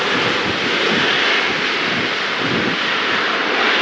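Boeing 757-200's jet engines in reverse thrust on the landing roll, a steady loud rushing noise as the airliner slows down the runway.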